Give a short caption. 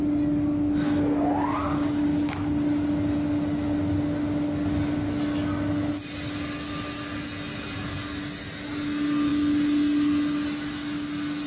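Plywood double size saw running.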